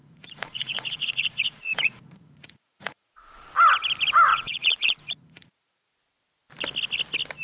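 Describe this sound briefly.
Birds calling.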